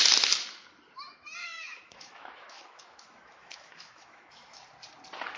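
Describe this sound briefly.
Ground fireworks going off.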